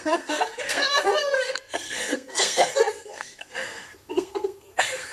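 A woman laughing hard in repeated bursts, with short breaks between them.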